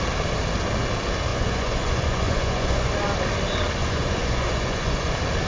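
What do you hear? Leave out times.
Steady, noisy background ambience with faint, indistinct voices.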